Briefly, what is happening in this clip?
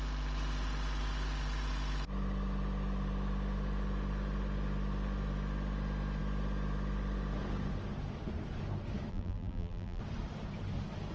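Sailboat's inboard engine running steadily, heard up close in the engine compartment.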